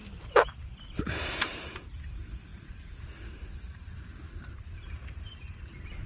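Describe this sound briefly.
A spinning rod being cast.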